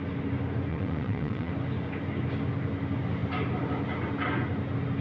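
Steady hum and drone of commercial kitchen machinery, with a constant low tone. About four seconds in comes a brief wet splutter as ketchup is squeezed from a plastic bottle into the pot.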